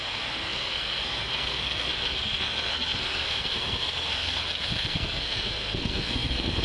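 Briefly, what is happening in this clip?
Steady road and wind noise of a car driving along.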